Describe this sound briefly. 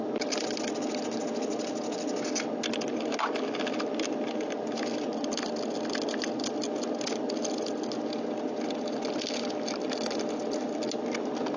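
Socket ratchet on a long extension clicking in short spells, with metal tools scraping, while bolts are worked at the back of a V8's intake manifold. A steady low hum runs underneath.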